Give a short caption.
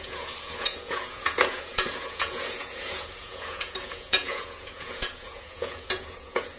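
Mutton pieces frying in oil in an aluminium pressure cooker, sizzling as a metal spoon stirs them, the spoon knocking and scraping against the pot again and again.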